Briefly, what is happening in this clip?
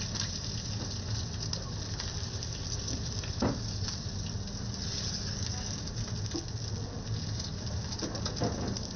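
Beef steak sizzling as it sears on a hot cooking surface, over a steady low hum.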